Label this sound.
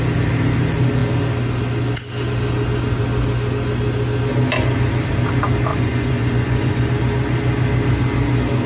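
milling machine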